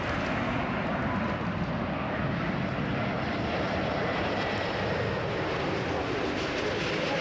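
Airbus A380-841 on final approach passing low overhead, its four Rolls-Royce Trent 970 turbofans making a steady, loud jet roar with a faint thin whine in it.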